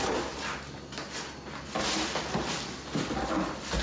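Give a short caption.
A cardboard delivery box and the grocery packaging in it being handled: loud rustling, scraping and knocks of cardboard flaps and bagged groceries.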